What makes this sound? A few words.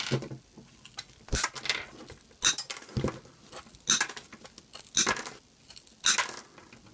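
pliers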